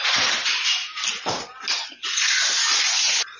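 Close-up eating noises: irregular crackling and clicking of chewing near the microphone, then a steady hiss of about a second, starting a little past the middle.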